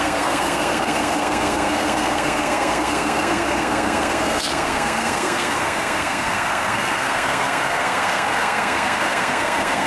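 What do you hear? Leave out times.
Cabin noise inside an LVS-97K articulated tram: a steady rumble from the rails and running gear with a droning tone from the traction drive.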